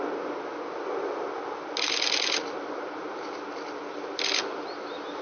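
Camera shutters firing in rapid bursts: a longer run about one and a half seconds in and a shorter one about two seconds later, over a steady outdoor background hum.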